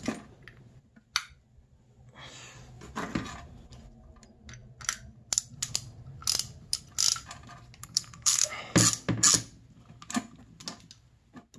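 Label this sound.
hand tools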